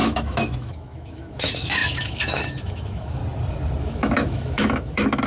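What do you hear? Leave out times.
Hand tools working on a car's door sill: many sharp metallic taps and clinks.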